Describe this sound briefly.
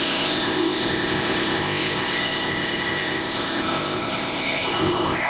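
Spindle moulder (wood shaper) running as an ash end-grain cutting board is fed by hand along its fence past the cutter. It makes a steady machine sound whose tone changes several times.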